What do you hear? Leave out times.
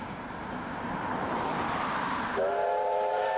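Ja class steam locomotive Ja 1271 running past with a passenger train.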